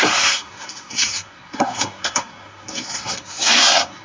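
Plastic cling wrap pulled from its cardboard box and crinkled over a glass dish: short spells of rasping, crinkling plastic, loudest at the start and again near the end.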